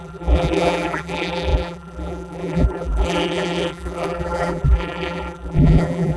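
A man breathing hard, tired, about one breath a second, with a low thump about five and a half seconds in that is the loudest sound.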